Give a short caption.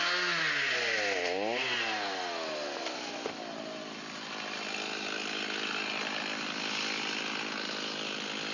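Chainsaw running, its pitch swooping up and down again and again as it is revved, with longer, lower steady stretches between.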